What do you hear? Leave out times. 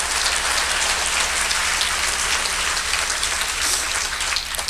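Audience applauding.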